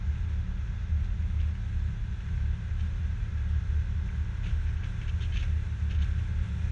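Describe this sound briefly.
Aluminium fishing boat under way on its motor: a steady low rumble of engine, wind and water.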